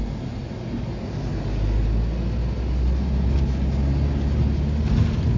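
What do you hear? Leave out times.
Engine drone and road rumble of a moving vehicle heard from inside the cabin.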